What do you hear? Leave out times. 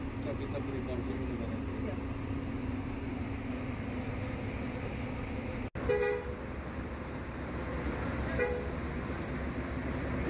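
Bus diesel engine idling with a steady low hum.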